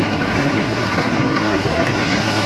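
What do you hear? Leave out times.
Steady, unchanging drone of ship's engine-room machinery.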